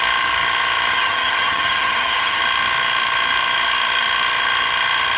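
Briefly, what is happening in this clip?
TRS21 active recovery pump running steadily with a constant mechanical whine, pulling the solvent vapour back out of the extraction system into the recovery tank.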